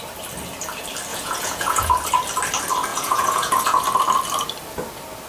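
Pear brandy poured from a glass bottle into a glass tumbler: a trickling, gurgling stream with a ringing note as the glass fills, which stops just before four and a half seconds in.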